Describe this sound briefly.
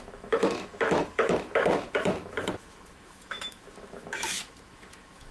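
Knife blade chopping through soft clay and striking the board beneath, in a run of quick, uneven strokes.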